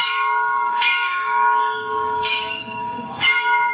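Hindu temple bell struck four times by hand, each stroke ringing on with a clear, lingering tone into the next.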